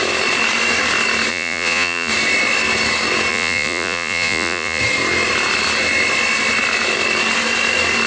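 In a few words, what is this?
hand mixer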